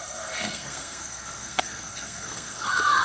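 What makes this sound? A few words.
dog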